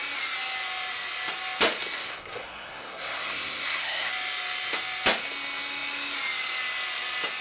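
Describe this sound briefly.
Heng Long 3819 RC Panther tank's built-in automatic airsoft BB gun firing: a small motor whirs steadily, its pitch bending in a repeating cycle.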